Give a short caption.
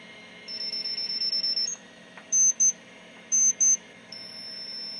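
A beeper logic probe sounding as its tip is touched to the pins of a powered-on Commodore 64's chips: held high tones alternating with pairs of short beeps at slightly different high pitches. The pitch shows the logic state on each pin, and a beeping, in-between tone means data activity on that line.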